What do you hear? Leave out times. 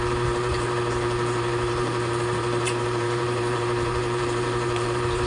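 Steady mechanical hum, a constant motor-like drone with several unchanging tones.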